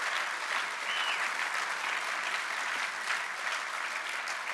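Large seated audience applauding steadily, easing slightly near the end.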